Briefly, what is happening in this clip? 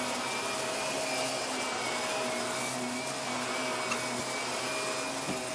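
Bagless upright vacuum cleaner running steadily with a constant motor whine over a loud rush of air, pushed back and forth over carpet, the air noise swelling and easing with the strokes.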